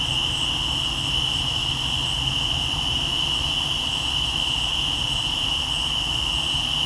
East Austin, Austin, TX, USA - Post-Leper River Blue Moon
Recorded onto a Marantz PMD661 with a pair of DPA 4060s.